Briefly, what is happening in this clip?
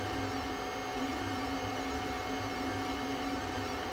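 Steady electrical hum of a powered 3D printer, several fixed tones held without change.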